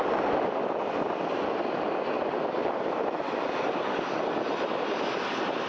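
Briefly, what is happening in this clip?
Steady, loud aircraft engine noise: a Bombardier CRJ-900 regional jet flaring to land, with a propeller airliner taxiing close by.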